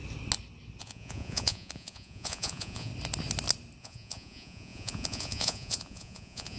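Popcorn kernels popping inside a foil stovetop popcorn pan on a wood fire, mixed with the crackle of the burning firewood: irregular sharp pops, several a second.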